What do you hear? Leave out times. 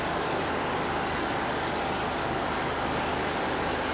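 Steady, loud machinery din: an even rushing noise over a constant low hum, with no change in pitch or level.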